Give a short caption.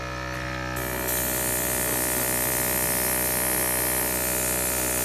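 Small airbrush compressor humming steadily while a gravity-feed airbrush sprays white paint at high pressure.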